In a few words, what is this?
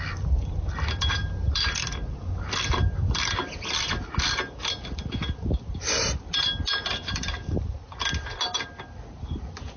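ratchet wrench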